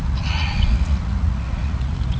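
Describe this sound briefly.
Scattered clicks and handling sounds from a largemouth bass being unhooked by hand, over a steady low hum.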